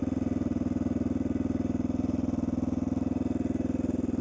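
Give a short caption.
Honda XR600R's big single-cylinder four-stroke engine running steadily under way, with a fast even thump.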